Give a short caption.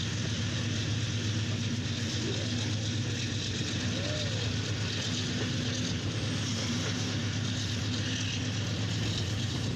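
Pakistan Railways AGE-30 diesel-electric locomotive 6025 running steadily under way, heard from the open door of the coach just behind it: a steady low engine drone mixed with wind and rolling wheel noise.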